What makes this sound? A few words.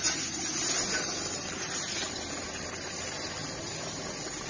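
boiling pot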